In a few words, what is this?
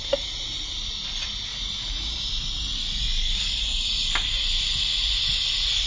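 TIG torch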